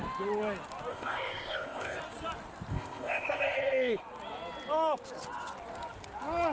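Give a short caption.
Rugby players shouting short calls across the pitch, several voices overlapping.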